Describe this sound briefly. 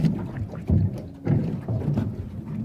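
Wooden canoe paddle dipping and pulling through river water in irregular strokes, with wind buffeting the microphone and a few light knocks of the boat.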